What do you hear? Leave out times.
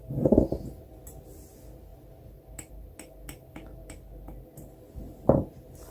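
Scattered light clicks and a few soft knocks from a glass tumbler and paintbrush being handled on a table while paint is dabbed onto the glass.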